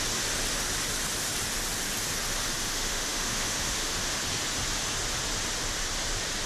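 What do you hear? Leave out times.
Rushing water of a cascading mountain stream and waterfall: a loud, steady roar without a break.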